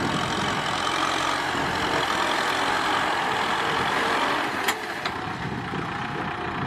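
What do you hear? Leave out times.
Kubota M6040SU tractor's four-cylinder diesel engine running steadily under load, pulling a disc harrow through dry stubble.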